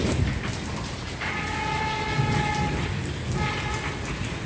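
Rain falling steadily onto a wet concrete courtyard and its puddles, a continuous hiss full of small drop ticks. A steady pitched tone sounds over it twice, once for about a second and a half, then briefly.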